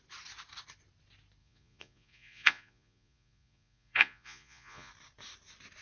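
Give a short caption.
Book pages being handled and turned by hand: soft paper rustling and sliding.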